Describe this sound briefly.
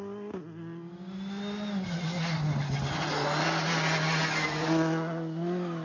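Citroën C3 rally car's turbocharged four-cylinder engine running at a steady idle, blipped sharply a few times.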